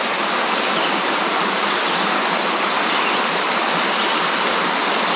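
Small woodland stream running over a stony riffle: a steady, even rush of water.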